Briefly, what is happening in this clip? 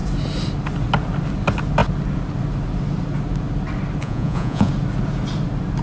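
Scattered keyboard clicks and taps at a desk over a steady low background hum.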